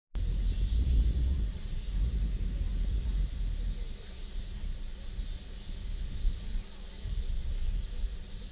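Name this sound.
rumble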